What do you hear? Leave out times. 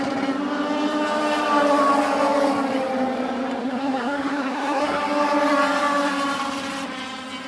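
Legends race cars' motorcycle-derived engines running at racing speed around the oval, several at once, their pitch rising and falling as the cars pass and accelerate.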